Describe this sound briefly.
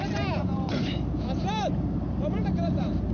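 A steady low motor hum, with voices calling out faintly over it several times.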